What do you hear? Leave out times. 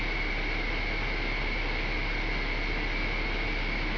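Cummins ISX15 inline-six diesel engine running steadily on a test stand, with a constant high whine, like a turbocharger, riding over the engine noise.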